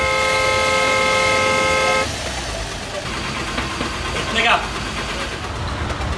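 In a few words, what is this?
car horn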